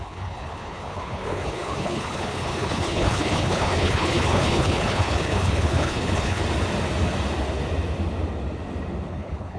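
JR Kyushu's Aso Boy, a KiHa 183-1000 series diesel train, running past close by. Its rumble and rail noise swell to a peak around the middle, then fade as it moves away.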